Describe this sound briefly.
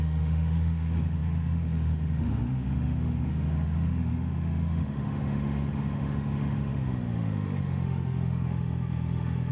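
Small crawler bulldozer's diesel engine running under work.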